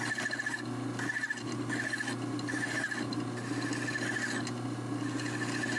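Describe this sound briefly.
Small benchtop metal lathe starting up and running steadily, spinning a steel ball stud in its chuck.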